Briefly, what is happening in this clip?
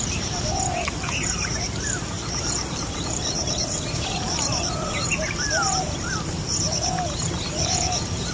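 Pond-side ambience: an insect chirping in a steady, even rhythm, with short bird calls scattered throughout over a low background rumble.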